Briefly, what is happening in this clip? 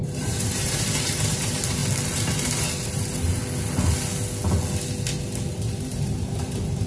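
An egg frying in hot oil in a pan.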